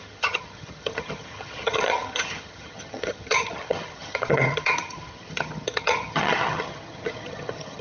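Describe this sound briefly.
Scattered light metallic clicks and taps, with a few louder knocks, as a tool pries the metal side cover off a Bafang 500 W e-bike hub motor.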